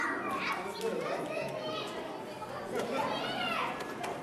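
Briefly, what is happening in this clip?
Children playing and shouting as they run around a large hall, high voices and cries over steady background chatter, with the hall's echo.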